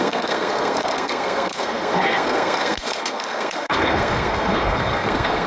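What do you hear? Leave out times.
Steady rush of river water, with a few sharp clicks and knocks as woven bamboo strips are bent and handled.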